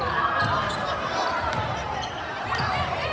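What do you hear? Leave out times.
A basketball being dribbled and bounced on a hardwood gym floor among shouting spectators and players, echoing in a large hall.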